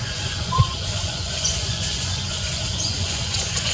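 Outdoor ambience: a steady hiss with a low rumble underneath, broken by one brief chirp and a soft thump about half a second in.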